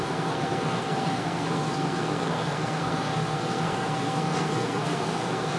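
Steady mechanical hum with a constant thin whine over it, unchanging throughout.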